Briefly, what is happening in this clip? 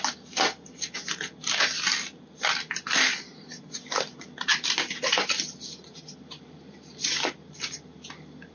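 Product packaging being opened by hand.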